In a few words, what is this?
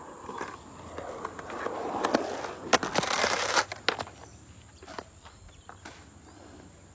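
skateboard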